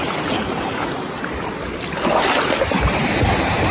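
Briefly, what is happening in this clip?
Shallow seawater splashing and sloshing as two small children paddle and kick.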